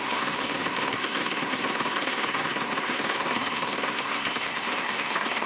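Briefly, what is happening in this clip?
Ducati Cucciolo small four-stroke single-cylinder bicycle engine running steadily.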